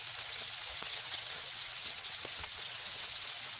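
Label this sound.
hiss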